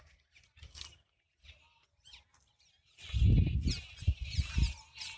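Wild birds chirping and trilling in a rapid, overlapping chorus. About three seconds in, a loud low rumbling noise on the microphone joins them for under two seconds.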